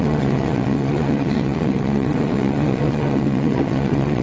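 Motorboat engine running steadily, a loud, even low drone with a constant hum.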